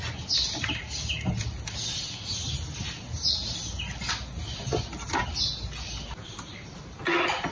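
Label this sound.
plastic wrap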